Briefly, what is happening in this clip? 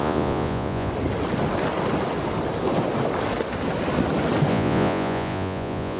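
Strong wind gusting across the microphone over small waves splashing against a concrete shore, a steady rushing noise with a few sudden breaks.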